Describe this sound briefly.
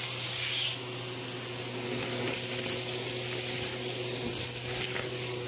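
Bissell Helix Turbo vacuum running steadily, its crevice tool sucking up gritty dirt, fluff and confetti, with frequent small crackles as debris rattles into the tool and hose.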